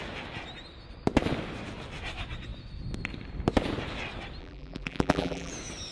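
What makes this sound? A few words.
fireworks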